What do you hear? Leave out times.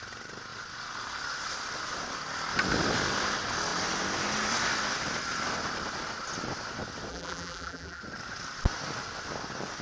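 Dirt bike engine running as it is ridden along a rough, rocky trail, its sound rising and falling with the throttle. A few sharp knocks from the bike over the rough ground are heard.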